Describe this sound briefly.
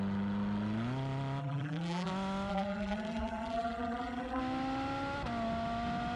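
Ferrari 458 Spider's 4.5-litre naturally aspirated V8 idling steadily through the open exhaust valves after a cold start.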